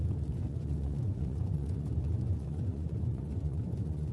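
A loud, steady deep rumble.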